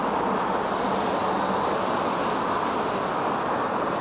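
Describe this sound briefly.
Road traffic passing on a city street.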